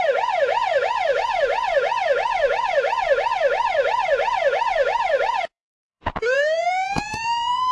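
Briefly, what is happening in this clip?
Emergency vehicle sirens in three patterns.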